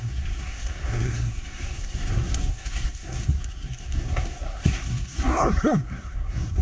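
Mountain bike riding fast down a wet, muddy trail: a heavy low rumble with rattling knocks and splashes. About five and a half seconds in come two short, high cries, each rising and then falling.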